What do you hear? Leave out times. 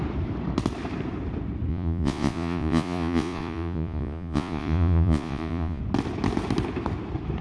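Fireworks display: a rapid, nearly continuous barrage of launches, bangs and crackling.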